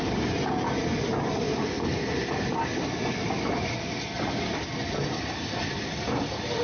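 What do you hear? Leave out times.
Two steam locomotives, SR Lord Nelson class No. 850 and LMS Black Five No. 45379, rolling slowly past along a platform.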